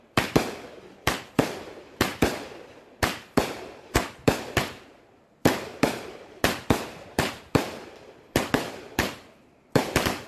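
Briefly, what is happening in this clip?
A Pyro Packed 'Emoji' 100-shot, 500-gram firework cake firing shot after shot.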